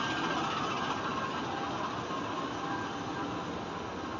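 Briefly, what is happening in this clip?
Philippine National Railways diesel multiple unit 8103 running along the line.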